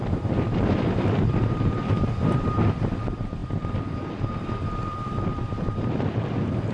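Wind buffeting the microphone over the steady low rumble of a large tanker docking, with a faint steady whine throughout.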